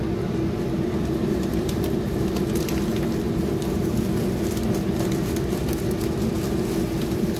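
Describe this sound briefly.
Steady mechanical hum with a constant low tone, like a fan or motor running, with a few light crackles as plastic-gloved hands toss rice paper salad in an aluminium foil tray.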